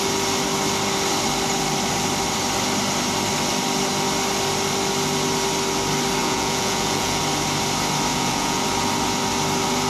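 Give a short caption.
Paper tube polishing machine running steadily: a loud, constant mechanical drone from its electric motors and polishing rollers, with several steady hums.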